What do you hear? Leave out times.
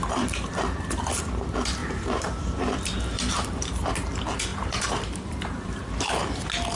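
Close-up eating by hand: chewing, lip smacking, and fingers mixing rice and curry on plates, heard as frequent short wet clicks and smacks at irregular intervals.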